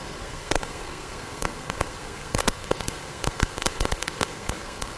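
Static on the FPV video link's audio: a steady hiss with a thin high whine, broken by about a dozen sharp, irregular crackling clicks, bunched most thickly between about two and a half and four and a half seconds in.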